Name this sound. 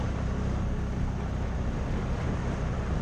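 outboard motor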